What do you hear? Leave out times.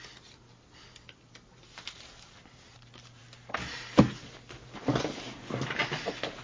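Handling noises of a person moving at a desk.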